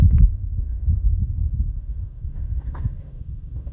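Low, uneven rumble of wind buffeting the microphone, with a few faint clicks.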